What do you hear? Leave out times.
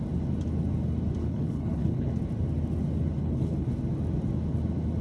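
Steady low rumble of a jet airliner's engines and rushing air, heard from inside the passenger cabin.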